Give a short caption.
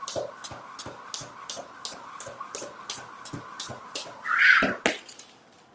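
Jump rope singles.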